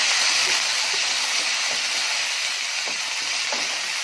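Onion-tomato masala sizzling in a nonstick pan just after a splash of water was added, a steady hiss that slowly fades, with a few soft strokes of a wooden spatula stirring it.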